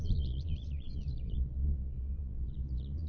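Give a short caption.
Red-breasted parakeets calling.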